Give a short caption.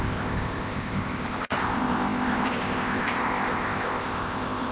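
Lawn sprinklers spraying water with a steady hiss, over a low steady hum.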